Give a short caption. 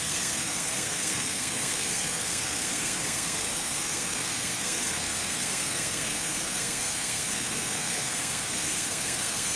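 Water pouring down a tall concrete dam spillway into the pool below: a steady, unbroken rushing.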